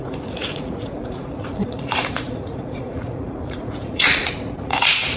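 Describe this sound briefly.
Crunching bites and chewing of a crisp tostada with small crackles.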